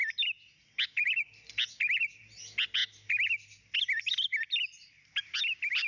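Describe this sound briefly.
Sooty-headed bulbul (kutilang) singing vigorously and without pause: quick chattering and whistled notes.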